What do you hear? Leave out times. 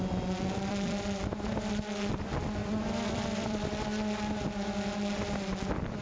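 Small camera drone's electric motors and propellers humming steadily in flight.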